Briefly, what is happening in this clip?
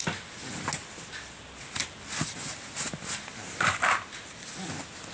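Plastic connector sketch pens clicking and tapping against each other as they are pushed together and lined up in a row. There are light, irregular clicks.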